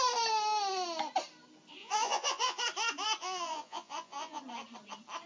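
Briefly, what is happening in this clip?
A baby laughing hysterically in high-pitched squealing bursts.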